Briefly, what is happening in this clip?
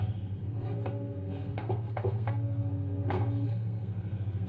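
Silicone spatula scraping and tapping against a nonstick frying pan, stirring thick milk-powder khoya and scraping dried bits off the sides, with irregular knocks. A steady low hum runs underneath.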